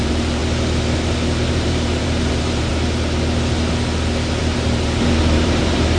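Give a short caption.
Van's RV light aircraft's piston engine and propeller heard from inside the cockpit in cruise flight.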